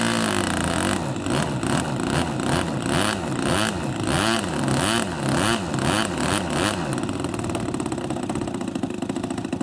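15 cc two-stroke gas engine and propeller of a large RC Spitfire model running on its first start-up. It runs fast, drops in speed about half a second in, then swings up and down in speed about every two-thirds of a second, settles, and cuts off suddenly near the end.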